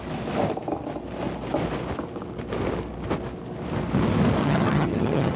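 Thick frozen piña colada slush pouring from a blender jar into a stemmed glass: a faint, uneven wet pouring noise with a few small clicks.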